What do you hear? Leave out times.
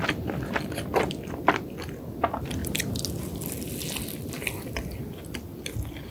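Close-miked chewing of a cronut, a croissant-dough doughnut, with its flaky glazed layers crunching in many quick small crackles throughout.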